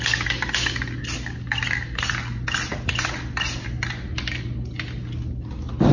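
An irregular run of short, scratchy strokes or taps, about two to three a second, as a hand works over the surface of a spray-paint painting. A single loud thump comes about five and a half seconds in.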